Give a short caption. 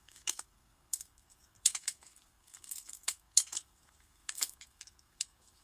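Aluminium shock-corded pole frame of a lightweight bucket-style camping chair being pulled apart and folded. The tube sections click and clink against each other in irregular clusters of sharp metallic taps.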